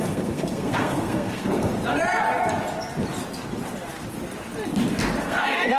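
Hoofbeats of several polo ponies cantering and galloping on indoor arena dirt, growing louder near the end as the horses come close, with spectators' voices calling out over them.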